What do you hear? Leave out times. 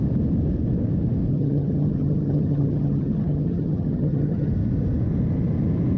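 Suzuki GSX-S 1000's inline-four engine pulling as the motorcycle is ridden at road speed. Its pitch rises several times under acceleration over a steady low rush of wind and road noise.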